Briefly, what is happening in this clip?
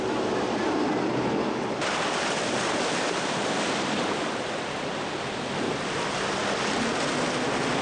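Outboard engines running under the rush of hull spray as a center-console boat speeds through rough water.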